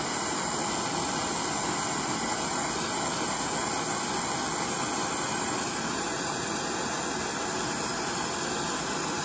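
Handheld blowtorch flame burning with a steady, loud hiss.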